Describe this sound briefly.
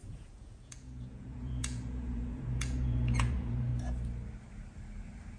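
Scattered light clicks and taps of wooden skewer sticks and a hot glue gun being handled on a craft table.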